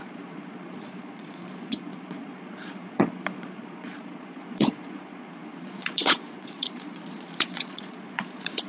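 Cardboard trading-card boxes being handled: a scattered series of short taps, knocks and crinkles. The two loudest come about two and a half and four and a half seconds in, followed by a quick cluster of clicks and several lighter ones.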